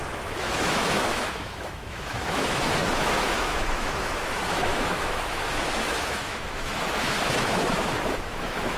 North Avenue Beach, Chicago - North Avenue Beach, waves